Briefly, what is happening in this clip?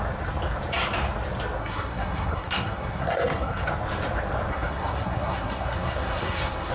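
A steady low rumble.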